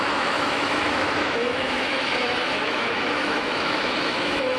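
The four GEnx-2B jet engines of a Boeing 747-8 freighter running steadily at taxi power as the aircraft taxis: a constant, loud rushing hiss with a faint wavering tone underneath.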